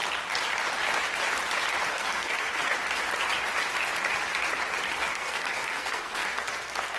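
Congregation applauding: a long round of many hands clapping, steady in the middle and fading near the end.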